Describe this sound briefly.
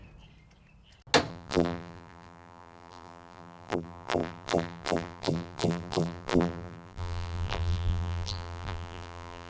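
Hammer driving nails through a plywood siding sheet into a timber frame.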